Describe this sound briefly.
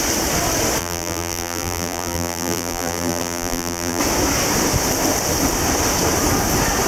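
Steady splashing and churning of several swimmers doing front crawl in an indoor pool, a continuous wash of water noise.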